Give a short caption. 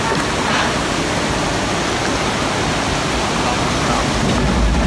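Water rushing along a log flume's channel as the log boat floats through it: a steady wash that grows louder.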